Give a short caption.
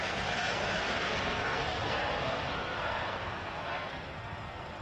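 Airbus A380's four turbofan engines at take-off thrust as the jet lifts off and climbs out: a loud rushing roar with a falling whine, fading steadily as it climbs away.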